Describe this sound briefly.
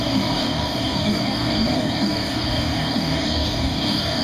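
A shop power tool running steadily.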